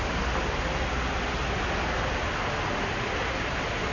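Steady rush of water from an artificial waterfall spilling over rocks into a display pond.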